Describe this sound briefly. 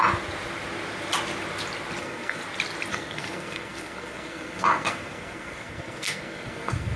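Hands rubbing seasoning into raw chicken leg meat in a baking tray.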